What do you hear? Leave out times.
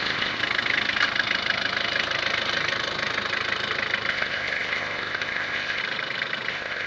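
Hyundai Shehzore pickup truck's diesel engine idling steadily.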